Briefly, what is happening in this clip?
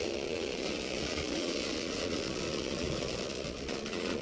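Freight train of high-sided open wagons passing close by: a steady rumble and rattle of wheels on the rails.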